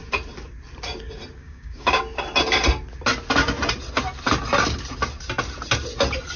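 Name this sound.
metal dishes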